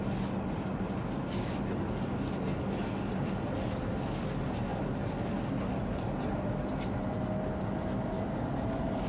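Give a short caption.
Cabin noise inside an E7-series Shinkansen pulling away from a station and gathering speed: a steady low hum under running noise.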